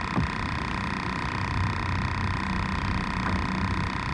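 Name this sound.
wind noise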